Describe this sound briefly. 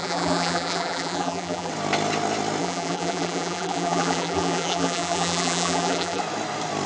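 Timbear tracked forestry harvester's engine running steadily under hydraulic load, its note shifting as the crane and harvester head work.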